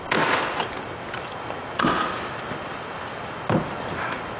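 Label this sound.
axe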